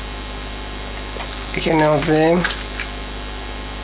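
Steady electrical mains hum picked up by the recording microphone. About two seconds in, a man's voice makes a brief vocal sound in two short parts, not words.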